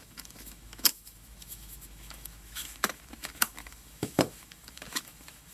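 Small metallic clicks and clinks, about five, as the thin wire levers are worked out of a spring-loaded helmet-headset clamp, over low handling noise; the loudest click comes a little past the middle.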